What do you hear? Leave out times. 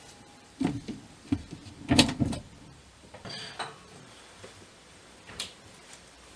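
A few separate knocks and clunks of objects being handled.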